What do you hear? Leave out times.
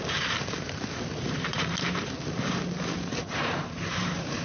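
Dry, crumbly red dirt being crushed and crumbled between bare hands, a continuous grainy crunching with loose dirt trickling. A few sharp cracks stand out.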